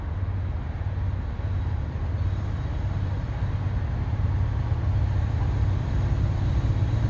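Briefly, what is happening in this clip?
Diesel freight locomotive rumbling with a low, regular engine throb as it approaches, growing steadily louder.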